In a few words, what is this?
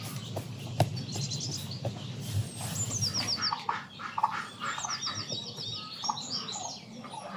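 bird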